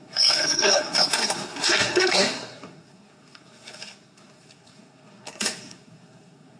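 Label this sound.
lottery drum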